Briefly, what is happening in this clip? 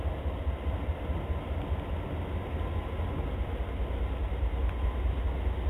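GE Dash 8 diesel locomotives of a CSX freight train passing close by: a steady, loud engine rumble with wheel-on-rail noise.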